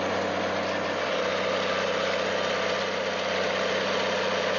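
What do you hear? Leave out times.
Minneapolis-Moline G-1350 tractor engine idling steadily, a deep even hum with no change in speed.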